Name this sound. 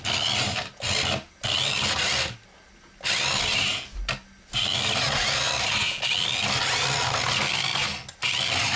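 RC car motor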